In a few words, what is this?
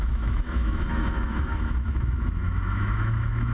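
kart engine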